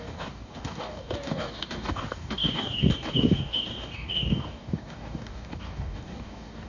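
A ridden horse's hoofbeats on a loose outdoor arena surface. The footfalls come in a steady rhythm and are loudest about three seconds in, as the horse passes close by.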